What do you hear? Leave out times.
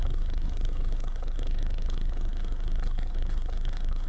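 Fire engine's engine idling, a loud, steady low rumble that holds even throughout.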